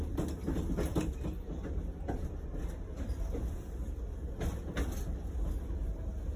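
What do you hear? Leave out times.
Tatra T6B5SU tram running, heard from inside the passenger saloon: a steady low rumble with scattered clicks and knocks.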